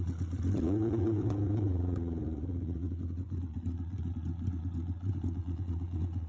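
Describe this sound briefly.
1980 Honda CB750's inline-four engine running during a carburettor sync.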